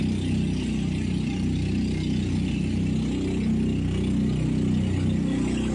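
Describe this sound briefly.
Engine of a bangka outrigger boat running steadily while under way, with a constant hiss over it.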